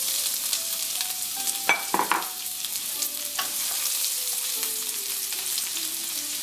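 Chopped garlic sizzling in hot oil in a nonstick wok, stirred with a wooden spatula, a steady frying hiss. A couple of sharp clicks of the spatula on the pan about one and a half seconds in.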